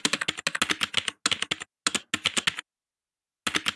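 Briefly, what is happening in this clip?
Rapid keyboard typing.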